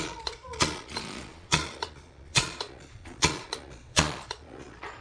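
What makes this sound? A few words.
paintball gun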